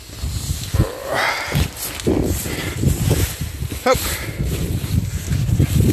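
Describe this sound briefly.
A person clambering over a wooden stile and pushing through long grass and nettles: irregular footfalls, thuds and rustling of vegetation.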